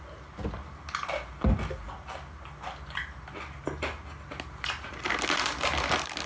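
A single sharp knock about one and a half seconds in, then the plastic wrapper of almond Pepero sticks crinkling for about a second a little past the middle, among small handling clicks.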